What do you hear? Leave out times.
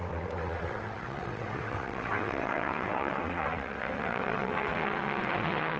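An FG-1D Corsair's radial piston engine and an F/A-18F Super Hornet's twin jet engines flying overhead in formation.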